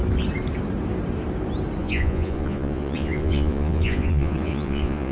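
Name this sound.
insect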